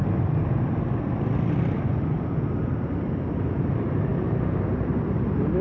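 Steady street traffic: engines and tyres of passing cars and motorcycles.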